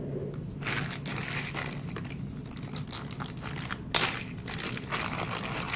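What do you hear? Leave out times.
Crinkling and rustling of gloved hands and a plastic bag as small plastic PCR tubes are handled and set into a mini centrifuge rotor, in irregular bursts.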